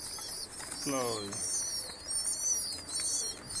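Birds chirping in high, twittering calls throughout. About a second in comes one short pitched call that falls steeply.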